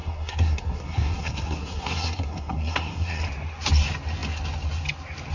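A person eating a large burger close to the microphone: chewing and mouth sounds with scattered small clicks and short rustles, the loudest about two and four seconds in. A steady low hum of the car cabin sits underneath.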